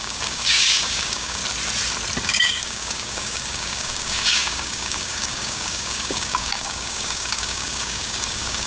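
Browned short ribs sizzling and frying in their sauces in a pot on the stove, a steady hiss. A few short, louder bursts break through it near the start and around two and four seconds in.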